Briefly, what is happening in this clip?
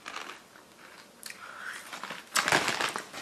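Pizza-flavoured potato chips being bitten and chewed by two people.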